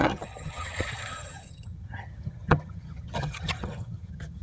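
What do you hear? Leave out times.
Scattered knocks and bumps on a fibreglass boat's deck and gunwale as people move about during the fight with the fish, with a short rustle of handling noise.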